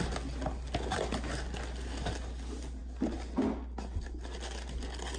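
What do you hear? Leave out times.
Crispy fried chicken being bitten and chewed: scattered crunching and tearing of the fried breading, over a steady low hum.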